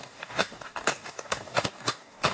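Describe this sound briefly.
Irregular clicks, taps and knocks of a hand gripping and adjusting a camera close to its built-in microphone.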